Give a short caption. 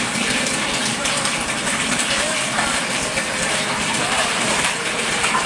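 Water running steadily from a tap into a plastic bucket, with sloshing and splashing as clothes are rinsed and wrung out by hand in a basin.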